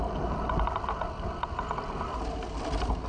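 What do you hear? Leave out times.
Recumbent trike rolling along pavement: a steady hum of tyres and drivetrain with frequent small rattles, picked up by a camera mounted on the trike's frame.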